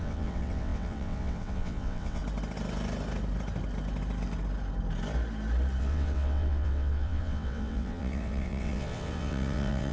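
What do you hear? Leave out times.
1964 Lambretta Series 3 scooter's single-cylinder two-stroke engine running on the road.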